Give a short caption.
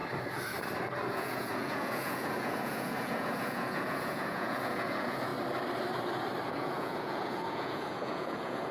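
Narrow-gauge steam train passing close by.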